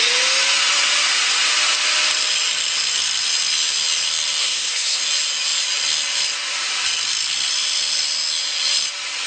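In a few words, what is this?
angle grinder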